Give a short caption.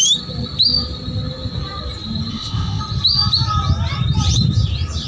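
Female canary in breeding condition giving short 'cuit cuit' chirps, each a quick downward sweep, sometimes single and sometimes in fast runs of several, at irregular gaps.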